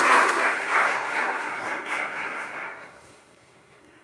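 Audience applauding. The clapping thins out and dies away about three seconds in.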